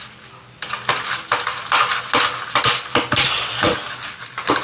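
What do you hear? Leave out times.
Borax slime being stirred and scraped in a plastic container with a plastic utensil: irregular sticky clicks, taps and short scrapes, as the slime is mixed until it stops sticking to the container.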